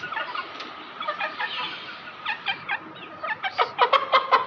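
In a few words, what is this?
chicken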